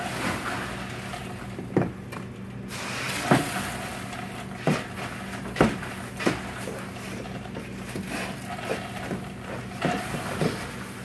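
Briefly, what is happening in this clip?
Wooden pole raking and pushing nugget ice around in a stainless-steel ice bin: the ice rustles and shifts, with a dozen or so irregular sharp knocks of the pole against the bin, over a steady low hum.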